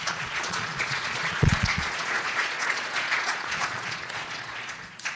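Audience applauding, with many overlapping claps that fade out near the end. A low thump sounds about one and a half seconds in.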